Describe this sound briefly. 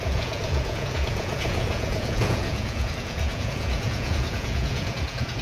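Wind buffeting a phone's microphone on a fast-spinning fairground ride, as irregular low rumbling gusts throughout, over a steady din of fairground noise and voices.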